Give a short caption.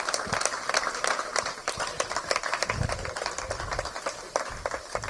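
Applause from a small audience: irregular, overlapping hand claps that keep going steadily.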